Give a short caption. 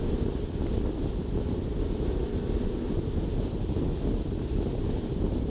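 Steady wind rush on a car's hood-mounted action camera at freeway speed: a low, even roar that does not change.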